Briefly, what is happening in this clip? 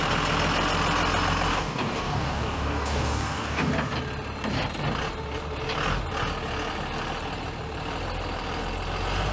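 Cummins ISB 5.9-litre inline-six diesel engine of a 1995 Ford F800 truck running, its low note shifting in pitch and strength several times.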